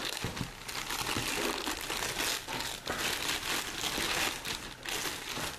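Clear plastic bag crinkling without a break as nitrile-gloved hands pull a rifle scope out of it, in a run of quick, irregular crackles.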